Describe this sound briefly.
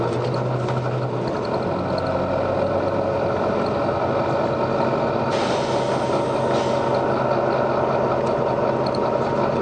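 Volvo B9TL double-decker bus heard from inside the passenger saloon: its nine-litre six-cylinder diesel runs, its pitch rising and falling as the bus drives. Several short hisses of compressed air come from the bus's air system.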